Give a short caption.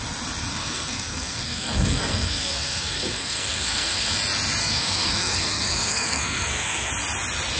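Trix H0 BR 98 model tank locomotive running along the track, its small electric motor and gears giving a steady whirring hiss that swells slightly as it passes close.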